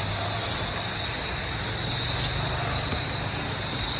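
Crickets singing faintly, a steady chorus on one high note, with a low steady hum underneath.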